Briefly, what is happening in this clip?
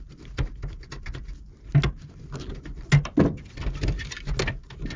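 Close handling noise of a small rubber overflow hose being worked onto the metal overflow nipple of a radiator filler neck, by hand and with needle-nose pliers. Irregular clicks, scrapes and rustling come in spells, with a couple of brief lulls.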